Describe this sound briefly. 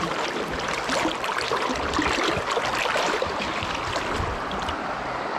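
Shallow stream water running steadily over gravel, with irregular splashing and sloshing from legs wading through it.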